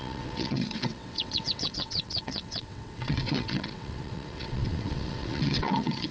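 Wood ducklings scrambling inside a wooden nest box: knocks and scrabbling against the box about a second in, again past the middle and near the end, with a quick run of about ten short, falling high peeps between the first two.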